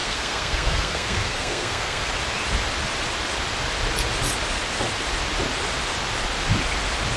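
Airport concourse ambience: a steady wash of hall noise with scattered low thumps.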